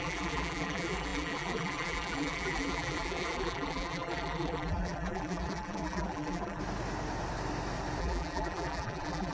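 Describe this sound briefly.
Mini combine harvester's small engine running steadily as it cuts and threshes rice.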